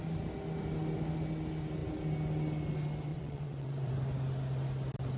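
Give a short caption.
Motorboat engine running steadily at speed, with water rushing and spraying past the hull.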